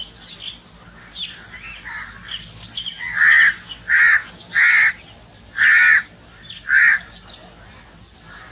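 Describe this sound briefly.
Crow cawing: short, harsh caws in bunches of two to five.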